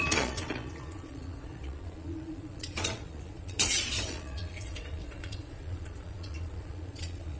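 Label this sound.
metal utensils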